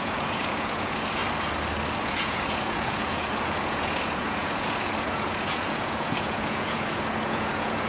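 Plastic K'nex gears of a motor-driven kinetic sculpture turning: a steady whirring with a low steady hum and a few light clicks scattered through it.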